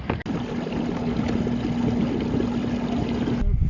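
Kayak's electric trolling motor running with a steady hum over the wash of water, cutting off shortly before a sharp click near the end.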